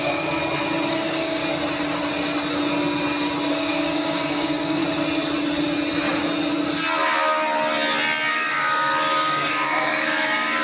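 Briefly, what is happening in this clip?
Woodworking machines running steadily in a carpentry shop, a loud whining hum with several steady tones.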